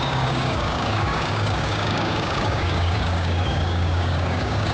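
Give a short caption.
Helicopter flying low overhead.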